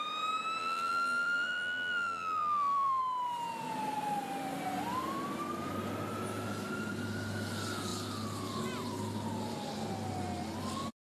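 Fire engine siren wailing, its pitch rising and falling slowly through two full cycles, with the truck's engine rumbling low underneath in the second half. The sound cuts off suddenly near the end as it begins another rise.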